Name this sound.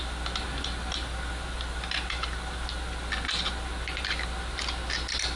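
plastic case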